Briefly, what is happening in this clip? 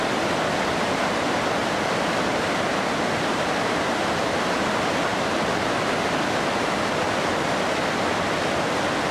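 Yoro Falls, a tall waterfall and the rocky cascade below it, heard up close: a loud, steady, even rush of falling and tumbling water.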